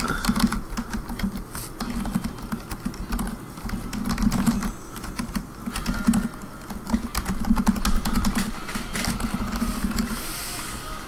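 Typing on a computer keyboard: irregular runs of quick key clicks.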